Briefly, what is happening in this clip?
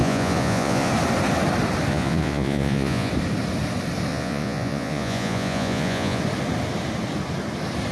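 Rough sea surf breaking on a sandy beach.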